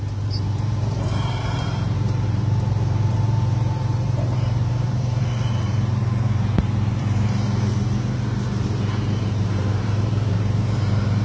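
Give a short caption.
Tow truck's engine idling, heard inside the cab.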